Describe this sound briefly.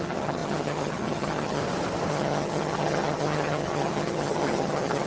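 Fire boat's engine running steadily with a constant low hum, under a dense, steady rushing noise.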